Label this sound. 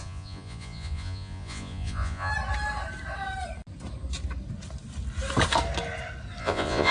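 rooster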